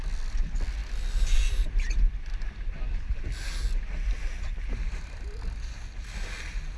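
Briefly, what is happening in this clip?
Choppy water splashing irregularly against the hull of a small sloop under sail, over a steady low rumble of wind on the microphone.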